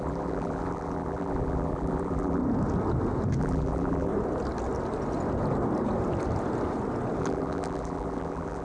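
Harbour water lapping and sloshing, mixed with wind buffeting the microphone, louder in gusts about two and a half to three and a half seconds in.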